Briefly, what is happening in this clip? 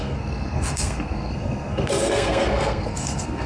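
Smartphone unboxing handling sounds: a few light clicks and taps of the cardboard box and phone.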